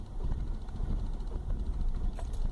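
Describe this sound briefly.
Corsa C's 1.0-litre Z10XE three-cylinder engine idling at about 1000 rpm.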